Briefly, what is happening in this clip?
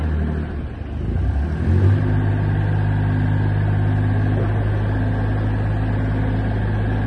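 Terex TA1EH high-tip dumper's engine running while its hydraulics bring the raised skip down.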